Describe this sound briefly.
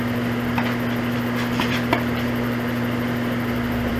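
Tennis ball struck by rackets and bouncing on the court.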